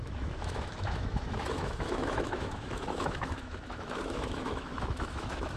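Mountain bike rolling fast down a dirt singletrack: tyres crunching over the dirt and the bike rattling over bumps, under heavy wind buffeting on the microphone.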